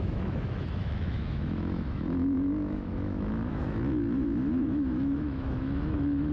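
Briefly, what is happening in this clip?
Motocross bike engine revving hard on a lap of the track, its pitch rising and falling constantly as the throttle is worked through shifts, jumps and corners.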